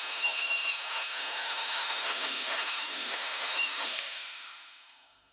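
Small cordless right-angle tool spinning a 3M Roloc bristle disc at low speed against an aluminum engine case, scrubbing off stubborn leftover gasket material. Its whine wavers as it is moved around, then about three and a half seconds in it is released and winds down to a stop.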